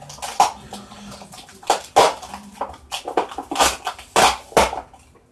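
Small plastic containers handled by hand: a run of clicks, taps and rustles of plastic canisters and a plastic box, with the sharpest knocks about one and a half seconds in and twice near the end.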